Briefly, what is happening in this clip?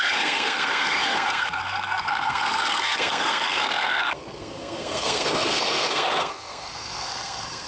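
Electric drivetrains of radio-controlled rock crawlers whining.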